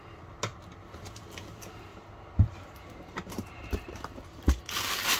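A cardboard parcel handled on a desk, giving a few scattered knocks and taps. About four and a half seconds in, the box is opened and its tissue-paper packing rustles and crinkles, the loudest part.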